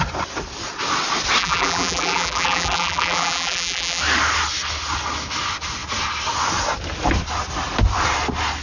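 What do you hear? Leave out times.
Cloth rubbing and wiping foamy shampoo cleaner across a car's interior trim panel: faint, irregular scrubbing strokes with a few small knocks.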